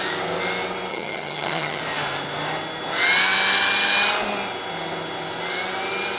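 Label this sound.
vacuum cleaner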